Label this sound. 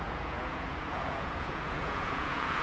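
road traffic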